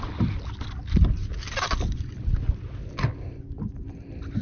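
Hooked largemouth bass splashing at the surface beside the boat as it is reeled in and lifted aboard. There are several short splashes and knocks, the loudest a little under two seconds in, over a low steady rumble of wind and water.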